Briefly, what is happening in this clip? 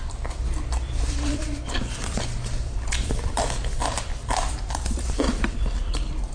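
Close-up eating sounds: biting into and chewing crisp pan-fried flatbread, with many short crunchy clicks.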